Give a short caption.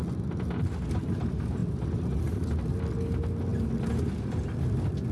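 Airliner cabin noise: a steady low rumble of the jet's engines and rolling wheels as the plane moves along the ground.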